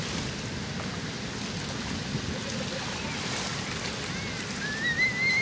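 Water of a shallow river rushing and being splashed by hand, with a high-pitched, wavering squeal of a child's voice rising near the end and cutting off suddenly.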